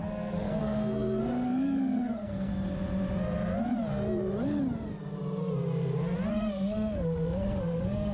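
FPV quadcopter's electric motors and propellers whining as heard onboard, the pitch rising and falling over and over with the throttle, over a low rumble of wind noise.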